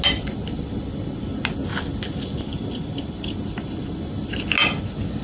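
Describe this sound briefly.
Kitchenware handled on a countertop: a metal ladle clinking in a ceramic bowl and glass dessert cups being moved, giving a few sharp, isolated clinks.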